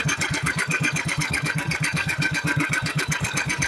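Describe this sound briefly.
Small engine running steadily with a fast, even beat.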